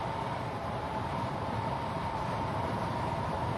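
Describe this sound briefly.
Steady engine and road noise from inside a semi-truck cab driving on wet city streets.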